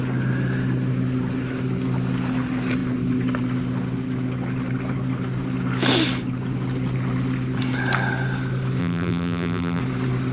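A boat motor hums steadily at an even pitch, with a short rushing noise about five and a half seconds in.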